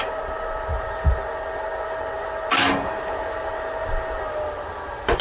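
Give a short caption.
Wood fire burning in a closed Kuma wood stove: a few faint, sharp pops and ticks.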